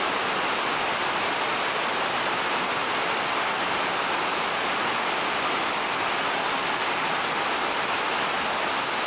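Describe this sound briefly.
Shallow, clear stream running over a gravel and pebble bed: a steady rush of flowing water.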